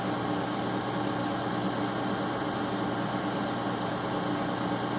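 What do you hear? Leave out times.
Milling machine running steadily, its motor and spindle drive humming with several steady tones.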